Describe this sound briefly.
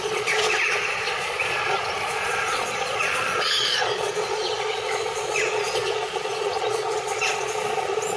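Birds calling.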